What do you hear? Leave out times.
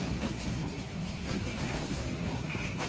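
Passenger train carriages clattering over the rails, heard from the carriage doorway, with the steady low drone of a Class M6 diesel locomotive hauling the train up a steep incline.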